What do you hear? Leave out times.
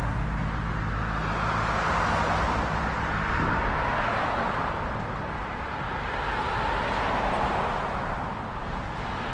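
Road traffic on a multi-lane highway: cars driving past, their tyre and engine noise swelling and fading several times over a steady traffic hiss.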